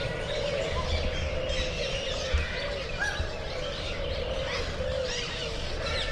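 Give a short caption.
Many small birds chirping and squawking in a dense, overlapping chorus of short calls, over a steady wavering hum.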